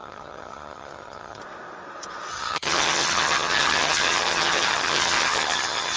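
Steady road noise of a vehicle driving on a slushy winter road, tyre and engine rumble heard from inside the cab. About two and a half seconds in it turns abruptly louder and hissier.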